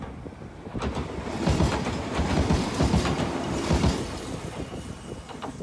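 Kumoya 443 two-car electric inspection train passing close. Its wheels knock over the rail joints in a quick run of clacks about two to four seconds in, then the rumble fades as it pulls away.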